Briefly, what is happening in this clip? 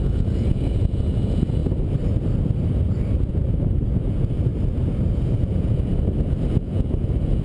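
Airflow buffeting the camera's microphone in paraglider flight: steady, loud wind noise, heaviest in the low end.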